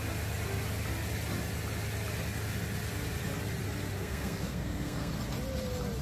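Diesel engine of an overloaded Mitsubishi light truck running hard on a steep climb: a steady low drone with noise over it.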